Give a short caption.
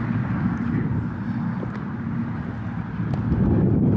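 A car door shuts with a single thump.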